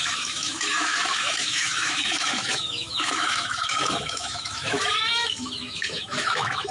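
Water poured in a steady stream from a metal pot into a large cooking pot of vegetables, splashing for about five seconds before it stops. A few knocks follow, and about five seconds in there is a short, high call.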